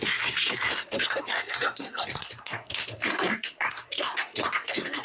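A small crowd clapping, with many quick uneven claps, while several people talk over it.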